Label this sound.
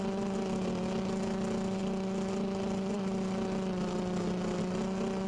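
model engine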